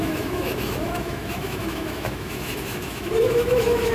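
Pencil writing on a textbook's paper page, faint scratching as a short phrase is written in the margin.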